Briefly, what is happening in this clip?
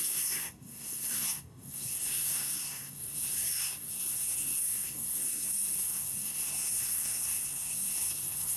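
Small Hyper Dash motor in a break-in driver spinning a Mini 4WD propeller-shaft gear while a file is pressed against it, trimming the gear down. The motor's whine swells and sags over and over under a rasping grind, with a couple of brief drop-outs.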